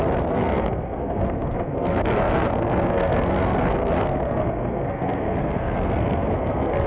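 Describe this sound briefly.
Wind buffeting the microphone of a camera riding on a moving bicycle: a loud, steady low rumble, with scattered clicks and rattles.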